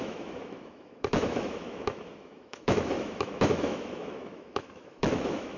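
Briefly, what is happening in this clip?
A 1-inch, 49-shot fireworks cake firing its final shots.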